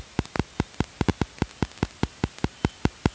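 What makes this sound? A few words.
static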